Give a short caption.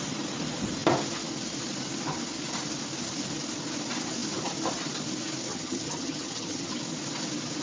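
Steady hiss throughout.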